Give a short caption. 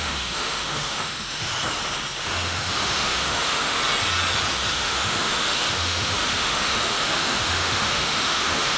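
A steady hiss.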